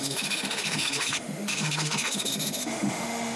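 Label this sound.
file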